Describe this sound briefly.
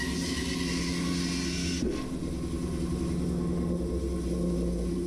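Bandsaw running with its blade cutting through a large wood burr (burl) blank turned on a circle-cutting jig: a steady motor hum under a hiss of the blade in the wood.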